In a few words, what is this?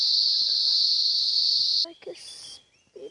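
insects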